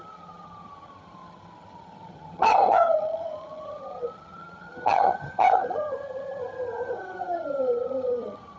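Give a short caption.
Small long-haired dog howling along with a siren.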